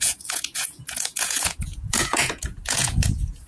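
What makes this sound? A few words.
bag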